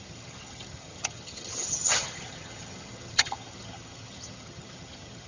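Cast with a fishing rod: a short whoosh of the rod and line about one and a half seconds in, between two sharp clicks.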